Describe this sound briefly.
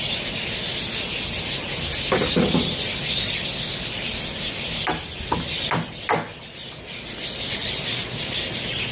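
Steel hammer driving nails into wooden planks.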